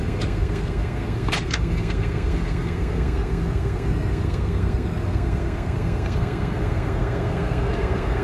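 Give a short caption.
Car engine running, heard from inside the cabin as a steady low hum.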